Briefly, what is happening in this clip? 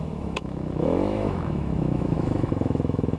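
Dirt bike engine under hard riding, revving up and dropping back over and over as the throttle is worked and gears change. A few sharp clicks stand out over it.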